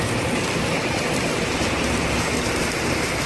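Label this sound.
sizzling steak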